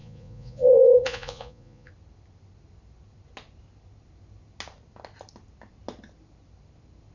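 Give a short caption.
African grey parrot tapping and clicking its beak against a metal plaque in scattered single taps.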